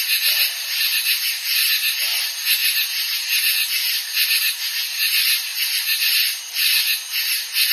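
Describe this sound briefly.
Katydids calling: a high-pitched, raspy, hissing buzz repeated in quick, even pulses.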